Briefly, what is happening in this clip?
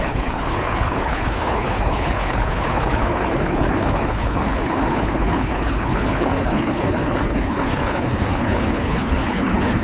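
Boeing 787-9 Dreamliner's twin jet engines at takeoff power: a loud, steady deep rumble with a hiss as the airliner lifts off and climbs away.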